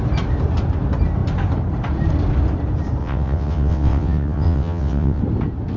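Open-sided tour tram heard from on board while it is moving: a steady low rumble of the vehicle running over the path, with frequent light clicks and rattles from its frame and fittings.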